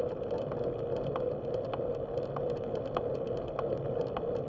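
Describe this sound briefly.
Riding noise picked up by a bike-mounted camera rolling on a paved path: a steady rumble of tyres and wind.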